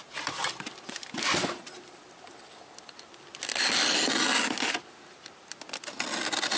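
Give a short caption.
Cardboard parcel being unboxed: packing tape slit with a craft knife and pulled away, cardboard flaps handled and brown packing paper crinkled. Irregular scraping, tearing and crinkling noises come in bursts.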